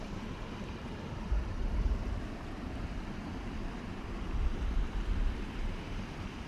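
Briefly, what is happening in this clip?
Wind rushing over the camera microphone.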